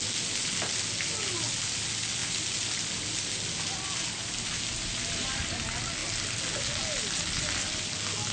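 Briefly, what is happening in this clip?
Splash pad ground fountains spraying water and pattering onto wet pavement, a steady hiss.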